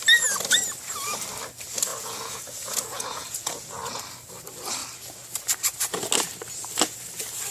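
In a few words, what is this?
puppy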